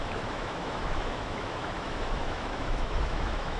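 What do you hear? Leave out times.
Steady outdoor rushing noise.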